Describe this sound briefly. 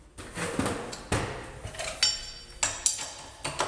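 Metal tools and parts clanking and knocking as they are handled and set down at a milling machine vise: a string of sharp metallic knocks, some ringing briefly.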